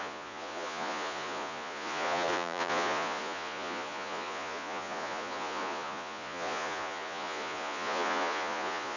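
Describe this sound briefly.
Ocean waves breaking and washing ashore.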